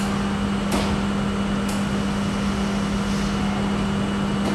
Poznan, Batorego housing estate, shopping center - laundry
employee of the laundry ironing a suit with steam iron. hum of the big commercial washing machines, dryers and ventilation system.